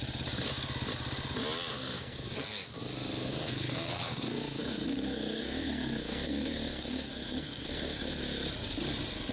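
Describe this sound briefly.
Off-road motorcycle engine ticking over quietly.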